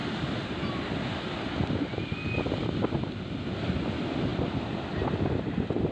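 Big surf breaking and rushing up a beach in rough, stormy weather, with strong wind buffeting the microphone.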